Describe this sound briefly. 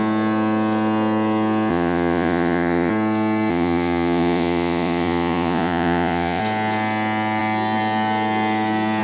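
Handmade model vacuum cleaner running: a 12-volt DC motor spinning a CPU fan blade, giving a steady, even hum.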